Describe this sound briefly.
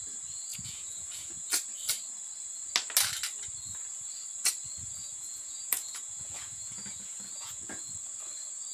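Crickets chirring steadily at a high pitch, with a fainter chirp repeating in a quick regular pattern beneath it. Scattered sharp clicks and knocks come through.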